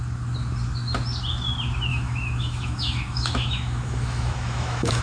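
Small birds chirping, a quick run of short chirps over a steady low hum. About five seconds in, a single sharp knock as the cardboard cone fountain is set down on the wooden board.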